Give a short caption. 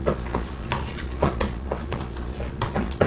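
Spoon stirring a thick mayonnaise dressing in a plastic container: a run of soft, irregular clicks and scrapes.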